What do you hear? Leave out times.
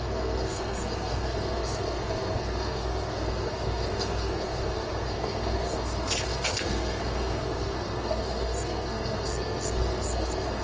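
Night insects chirping in rows of short, quickly repeated high-pitched pulses at two different pitches, over a steady hiss.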